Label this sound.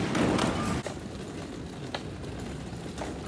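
ambience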